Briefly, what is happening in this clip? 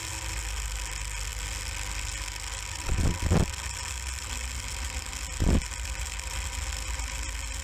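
Small go-kart engine running steadily as the kart drives on a snowy road, with a heavy low rumble from wind on the helmet-mounted microphone.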